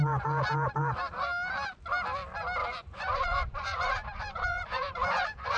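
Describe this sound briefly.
A flock of lesser Canada geese honking and cackling as they fly in toward the decoys.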